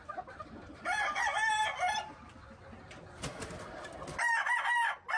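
Gamefowl roosters crowing: one crow about half a second in, and a second crow near the end whose long held final note is cut off suddenly.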